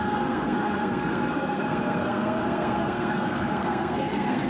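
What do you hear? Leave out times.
Gwangju Metro Line 1 subway train running through a tunnel, heard from inside the car: steady wheel and running noise with a motor whine that rises in pitch as the train gathers speed.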